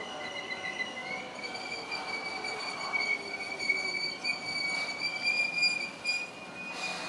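Keio 8000 series electric train braking into the platform: a steady high-pitched wheel and brake squeal, under it a motor whine falling in pitch as the train slows. A short hiss of air comes near the end as it stops.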